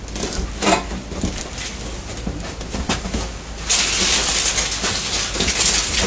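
Scuffing, scraping and light knocks from handling the parts of a galvanized steel trailer frame while people shuffle about. About four seconds in, the handling noise suddenly gets louder and busier.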